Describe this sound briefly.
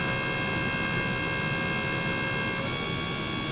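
Small electric gear pump running, circulating water: a steady hum with several high whining tones.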